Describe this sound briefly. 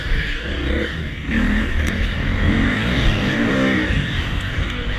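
Onboard sound of a Honda CRF450 motocross bike's single-cylinder four-stroke engine revving up and down under the rider's throttle, with a steady rush of wind noise and scattered knocks from the chassis over bumps.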